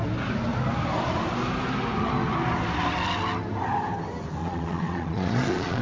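BMW E46 3 Series coupe drifting: tyres screeching through a long slide over the engine running at high revs. The screech drops away for a couple of seconds past the middle while the engine keeps revving, then returns.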